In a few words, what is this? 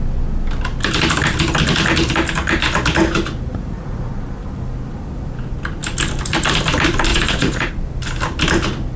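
computer keyboard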